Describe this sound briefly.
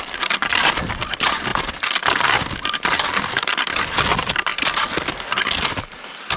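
Close, dense rustling and crinkling with many small crackles, the sound of material being handled right by the microphone.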